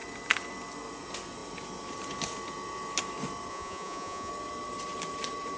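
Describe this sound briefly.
Steady machine hum of mushroom grow-room equipment, holding several constant tones, with scattered light clicks and rustles as mushrooms are handled.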